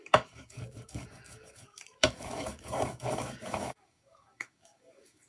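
A paint-laden hand tool scraping and rubbing acrylic paint across paper in repeated strokes, with sharp clicks as it is set down and lifted. The scraping stops about two-thirds of the way through, leaving a couple of light knocks.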